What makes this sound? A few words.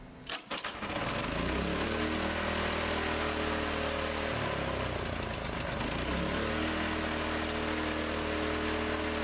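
concrete scarifier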